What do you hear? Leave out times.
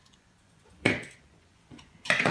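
Small metal clicks and ticks of a screwdriver and tool working a bolt loose on a 3D printer's Z-axis carriage block.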